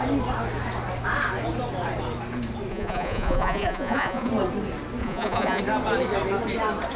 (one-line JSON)
{"title": "Sanshui St., Wanhua Dist., Taipei City - Traditional markets", "date": "2012-11-03 09:11:00", "latitude": "25.04", "longitude": "121.50", "altitude": "13", "timezone": "Asia/Taipei"}